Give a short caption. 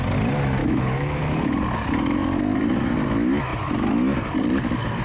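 Off-road dirt bike engine revving up and down with the throttle.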